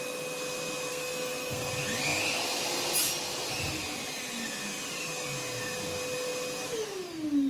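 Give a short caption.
Wet/dry shop vacuum switching on and spinning up, running at a steady pitch with three brief louder surges.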